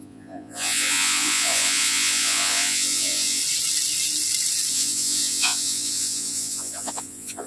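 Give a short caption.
Pancake batter sizzling on a hot oiled griddle.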